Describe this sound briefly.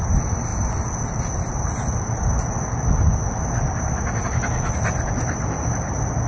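A wolfdog and a pitbull puppy play-wrestling on sandy ground: dog panting with scuffling and small knocks, steady throughout.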